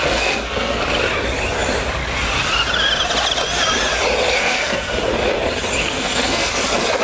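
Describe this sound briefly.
Radio-controlled truck driving over a dirt path: a whining motor and drivetrain with gritty tyre noise, the whine rising and falling as it speeds up and slows.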